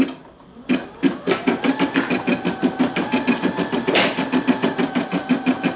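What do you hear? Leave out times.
Brother PE550D embroidery machine starting to stitch: a few slow, separate needle strokes.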